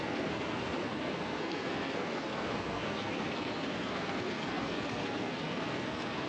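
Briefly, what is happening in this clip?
Fast-flowing river water rushing steadily.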